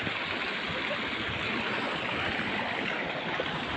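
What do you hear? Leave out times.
Shallow river water rushing over sand and rocks in a small riffle.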